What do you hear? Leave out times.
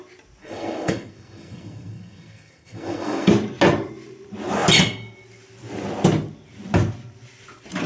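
Kitchen cabinet shutters and drawers being opened and shut one after another, over a dozen times, each a short slide or swing ending in a click or knock.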